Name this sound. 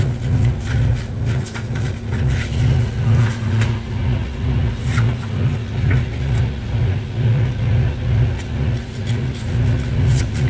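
hum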